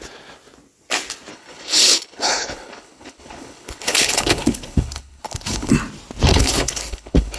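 Irregular thumps, knocks and scrapes of someone moving about a bare room. They grow busier from about halfway in, with a few sharp knocks near the end.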